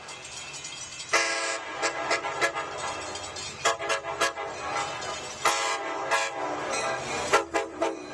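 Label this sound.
train horn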